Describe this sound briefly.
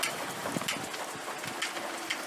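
Motorhome roll-out awning being wound in with a hand crank rod: a steady whirring rush from the turning crank and rolling awning, with a handful of sharp clicks and knocks from the crank mechanism.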